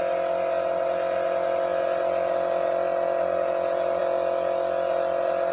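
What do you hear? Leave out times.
Paint spray gun spraying thinner-based paint with a steady hiss, over the even hum of the motor driving it.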